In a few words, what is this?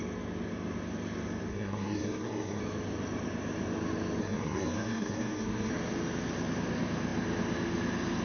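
freight train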